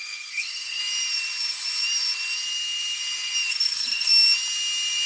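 Router spinning a 1/2-inch roundover bit in a router table: a high-pitched whine that climbs in pitch as the motor spins up, then holds steady, dipping slightly and getting louder for moments as the bit cuts white oak.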